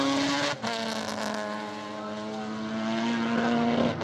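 Racing car engines at full throttle: a Mazda RX-7 passing close behind a V8 Holden Commodore. Under a second in the note cuts out briefly and comes back lower as a gear is changed, then holds and climbs slowly, with another short break near the end.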